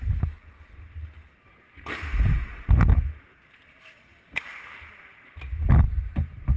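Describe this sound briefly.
Hockey rink sounds heard from a camera in the back of the net: skate blades scraping the ice and sharp, irregular knocks of sticks and pucks, with a few low rumbling thumps on the goal.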